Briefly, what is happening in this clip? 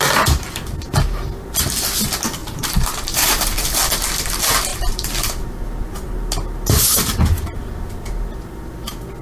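Foil trading-card pack wrappers being cut open with scissors and handled.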